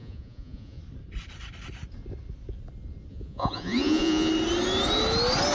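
Electric ducted-fan motors of an F-22 Raptor RC model jet spooling up for takeoff. It starts abruptly about two-thirds of the way in as a whine that rises steadily in pitch over a rushing noise, levelling off near the end. Before that there is only light wind and a few faint rustles.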